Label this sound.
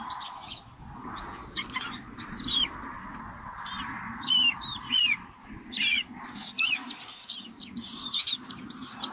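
bird chicks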